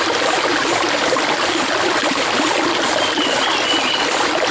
Hualong Ln., Yuchi Township - Upstream streams
Upstream, streams sound, Birds called
Zoom H2n MS+XY +Spatial audio
Nantou County, Puli Township, 華龍巷, 8 June 2016